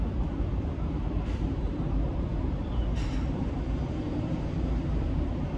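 Steady rumble of city traffic, with a short hiss about two and a half seconds in.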